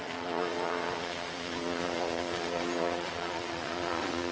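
Narrow-gauge passenger coaches rolling past on the rails, a continuous running noise with a steady droning tone through it.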